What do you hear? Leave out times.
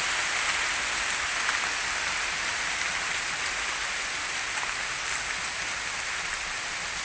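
Light rain pattering on woodland leaves, a steady hiss that slowly fades.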